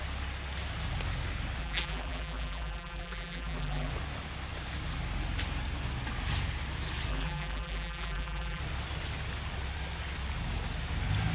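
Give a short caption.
Lifted Jeep Wrangler TJ's engine running at low revs as it crawls over rocks, heard from a distance as a steady low rumble.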